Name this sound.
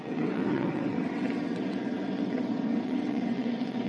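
machine hum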